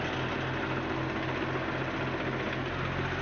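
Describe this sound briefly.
Farm tractor engine running steadily, heard from the driver's seat as the tractor moves, with a regular low beat to its note.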